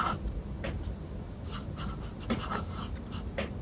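Watercolour brush stroking wet paint across rough cotton rag paper: a few faint, short brushing strokes.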